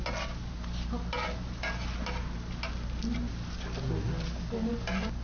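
Fish sizzling as it grills, with irregular short scrapes and knocks of utensils over a steady low hum.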